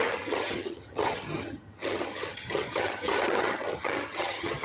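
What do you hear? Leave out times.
Printed banner sheet rustling and being handled as it is rolled slowly into a roll-up banner stand's cassette base, with irregular light knocks and scrapes.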